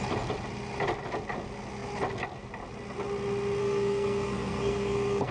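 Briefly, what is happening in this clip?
New Holland 170S skid steer's diesel engine running under load while pushing and lifting snow, heard from the operator's seat.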